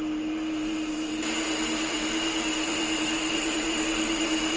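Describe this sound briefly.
Metal lathe turning a cast-iron wheel hub.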